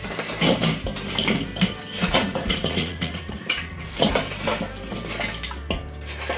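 Glowing charcoal briquettes clattering out of a metal chimney starter onto a kettle grill's grate. The chimney is shaken again and again, so the coals rattle against its metal walls in repeated bursts of clinking.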